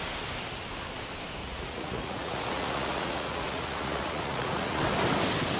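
Surf breaking on a sandy beach: a steady wash of waves that swells louder about five seconds in.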